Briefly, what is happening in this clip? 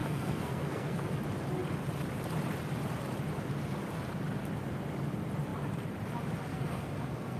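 Steady low rumble of harbour-side outdoor ambience, with no distinct events.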